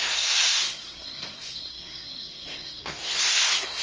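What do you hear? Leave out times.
Water spraying and hissing from a garden hose being fitted to a pressure washer's quick-connect, the fitting leaking.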